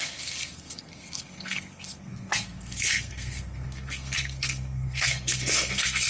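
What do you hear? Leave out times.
Machete chopping into an asam payak palm stem to get at its heart.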